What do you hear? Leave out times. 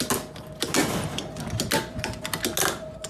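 Fingerboard tricks.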